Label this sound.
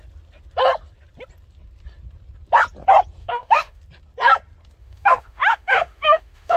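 dog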